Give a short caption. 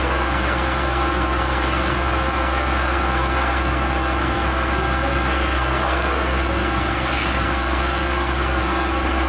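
Truck-mounted concrete boom pump's diesel engine running steadily while pumping concrete, a constant drone with several steady tones.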